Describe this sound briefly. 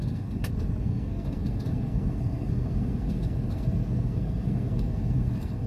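Road noise of a moving car heard from inside the cabin: a steady low rumble of tyres and engine.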